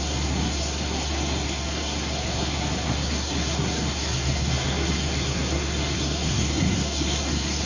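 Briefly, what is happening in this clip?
Dual-action random orbital polisher with a yellow foam pad running steadily on black car paint, polishing out holograms.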